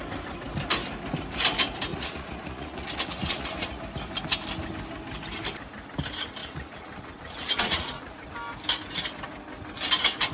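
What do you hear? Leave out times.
Eicher 242 tractor's two-cylinder air-cooled diesel engine running steadily as the tractor is driven on fully deflated tyres.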